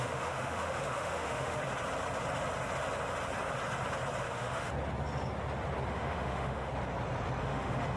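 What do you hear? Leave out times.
New Holland CR8.80 combine harvester working through standing corn: a steady, loud mix of engine and threshing machinery, with stalks being torn and chopped by the Geringhoff 8-row corn head.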